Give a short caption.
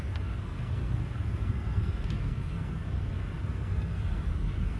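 Steady low rumble of room noise in a lecture hall, with a few faint clicks.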